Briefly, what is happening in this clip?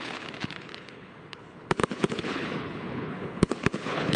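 Professional aerial fireworks going off in quick succession, with a steady run of sharp bangs from bursting shells and cakes.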